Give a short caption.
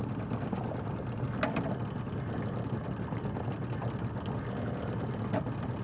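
Steady low rumble in a small open boat.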